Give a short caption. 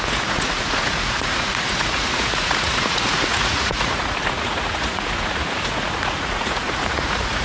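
Pouring rain: a steady hiss, with sharp taps of single drops striking close to the microphone now and then.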